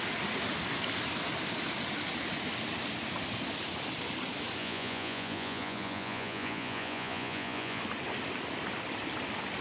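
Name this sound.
stream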